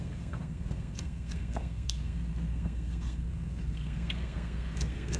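Hair-cutting scissors snipping a child's hair in short, irregular clicks, several in the second half, over a steady low hum.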